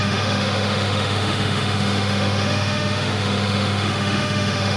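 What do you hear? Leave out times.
Super 8 film projector running with a steady, even mechanical hum.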